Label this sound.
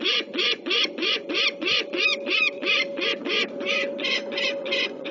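peregrine falcon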